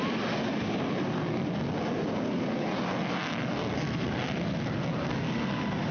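Loud, steady jet engine noise from an F-35 fighter at high power as it takes off.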